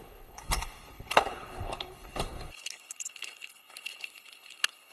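Scattered clicks, knocks and light clinks of hand tools and plastic trim pieces while a car's interior console is being dismantled. The knocks are denser at first, then thin out after about two and a half seconds to occasional faint ticks.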